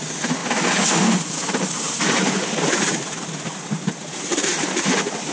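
Garden hose spray nozzle spraying water onto a car, a steady hiss that swells and eases as the spray moves over the body.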